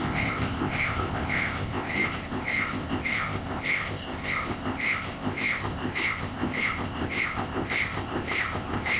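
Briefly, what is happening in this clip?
Water Wizard touchless car wash machine running a wash cycle.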